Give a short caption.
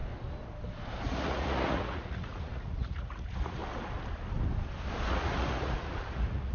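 Small Mediterranean waves breaking and washing onto a sandy beach.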